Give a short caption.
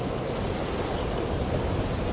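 Steady wind noise on the microphone over the wash of waves and surf.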